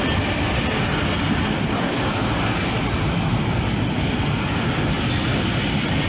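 A freight train of empty red stake wagons rolling past, with a steady noise of steel wheels on the rails that is strongest in the low end.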